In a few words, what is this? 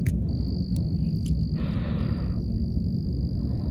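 animal call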